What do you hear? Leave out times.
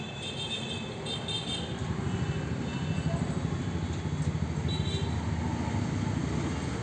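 Relief belt-driven air compressor with a 3 HP single-phase Crompton Greaves motor running with a steady mechanical rumble.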